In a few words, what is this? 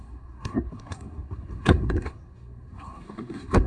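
handling noise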